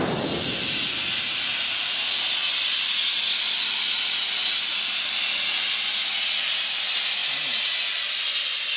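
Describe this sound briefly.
CNC plasma cutting torch cutting steel plate: a loud, steady hiss of the plasma arc and its air jet.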